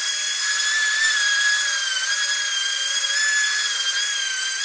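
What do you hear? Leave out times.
Ryobi random orbital sander with 80-grit paper running steadily across weathered white mahogany timber, giving a high, slightly wavering whine.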